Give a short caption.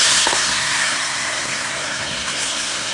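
Oil sizzling steadily in a metal pan as sliced shallots, garlic and chili fry, with a few light clicks as the food is stirred.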